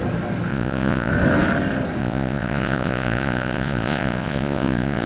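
Radio-controlled aerobatic model plane's engine and propeller buzzing overhead, the engine note wavering up and down as it manoeuvres.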